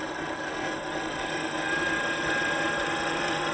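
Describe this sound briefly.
Electric drivetrain of a 1/10-scale Boom Racing BRX02 RC crawler, its Hobbywing Fusion brushless motor and gears giving a steady whine that swells and eases gently with the throttle as it drives.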